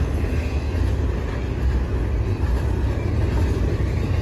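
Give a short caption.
Train cars rolling past: a loud, steady rumble with wheels clattering over the rails and a faint wheel squeal.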